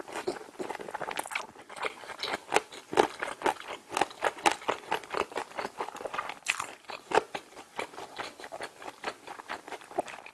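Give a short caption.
Close-up biting and chewing of a crispy fried chicken drumstick coated in spicy sauce.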